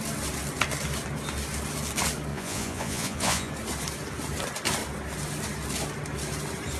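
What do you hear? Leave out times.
Thin plastic grocery bag crinkling in short, irregular crackles as a cat noses and chews at it.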